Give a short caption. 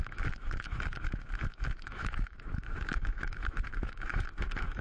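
Handling noise from a GoPro Hero 3 Black strapped to a running puppy's harness: a dense, irregular run of knocks and rubbing as the camera and its cardboard mount bounce against the dog, over a steady low rumble.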